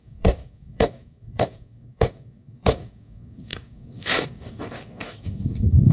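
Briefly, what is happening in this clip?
Rubber mallet striking concrete pavers to tap them down into place.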